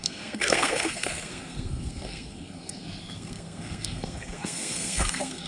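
Water splashing and lapping at the side of a kayak as a small flathead is drawn in and scooped up with a landing net, with a dull knock about five seconds in.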